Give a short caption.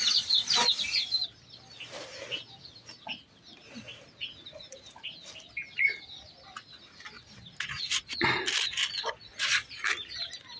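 Dry leaves and twigs rustling and crackling as they are handled and set alight.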